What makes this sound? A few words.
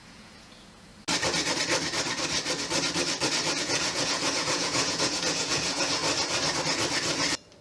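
grater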